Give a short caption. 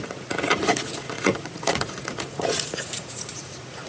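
Small hand knife cutting into a wooden bird carving: faint scratchy slicing and clicking as thin shavings come off, in quick runs of short cuts.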